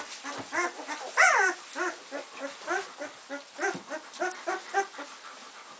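Two-week-old liver-coloured puppies whimpering and squeaking in a quick run of short cries, about three or four a second, with one longer, louder cry falling in pitch about one and a half seconds in. The cries die away near the end.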